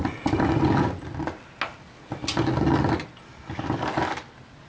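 Electrical wire being pulled by hand down through the aluminum fan beam of an insulated roof panel, in three long dragging pulls, with a sharp click shortly before the second pull.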